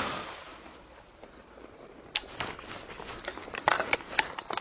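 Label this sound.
shotgun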